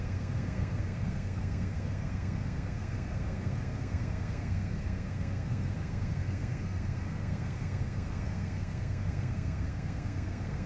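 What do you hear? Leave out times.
Cabin noise of a small high-wing plane in flight: the engine and airflow make a loud, steady drone with a strong low hum.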